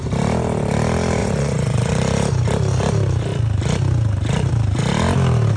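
Dirt bike engine revving up and down repeatedly as it is throttled in short bursts, with a few knocks and clatters about two and a half to three seconds in.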